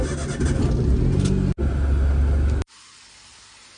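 Car engine starting and running, heard from inside the cabin, with strong low rumble. It breaks briefly once and then cuts off suddenly, leaving faint room hiss.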